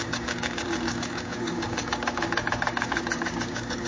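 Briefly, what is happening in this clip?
Tire-truing lathe spinning a quarter midget racing tire, its motor humming steadily while the cutter bit shaves the rubber with a rapid, even ticking.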